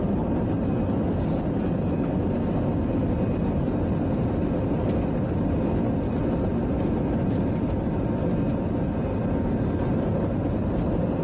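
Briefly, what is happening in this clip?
Cabin noise over the wing of an Airbus A320 on its takeoff run: a loud, steady engine drone with several steady whining tones over a deep rumble.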